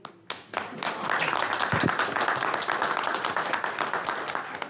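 Applause from a small group of people, starting with a few claps, filling in about half a second in, then thinning out near the end.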